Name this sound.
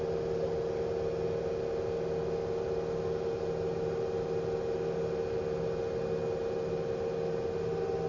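subway train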